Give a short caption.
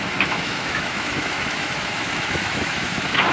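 Diesel engine of an old loaded Mitsubishi dump truck running at low speed, with a few sharp knocks at intervals.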